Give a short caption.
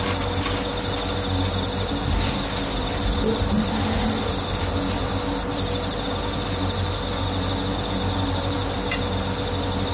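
Steady, continuous chirring of crickets or similar insects, with a few faint clicks.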